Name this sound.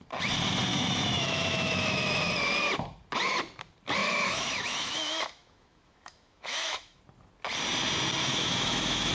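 drill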